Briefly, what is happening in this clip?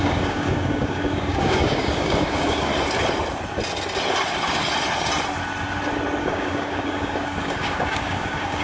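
Takeuchi TB1140 crawler excavator running and working, its diesel engine sounding steadily while the machine swings and moves its boom, with metallic clanking and rattling from the steel tracks and attachments.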